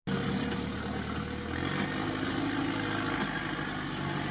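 A vehicle engine running, its speed rising about two seconds in.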